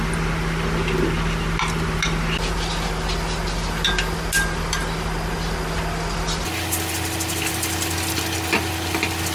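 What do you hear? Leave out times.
A spoon clinking and tapping against a glass mug as onion sauce is measured and stirred.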